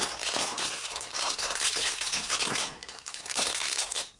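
Small clear plastic packaging bags crinkling as they are handled and opened, a quick irregular string of crackles that dies away near the end.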